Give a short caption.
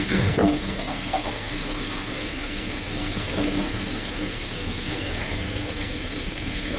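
A steady, loud hiss while coffee is being made, broken by a few short pitched sounds.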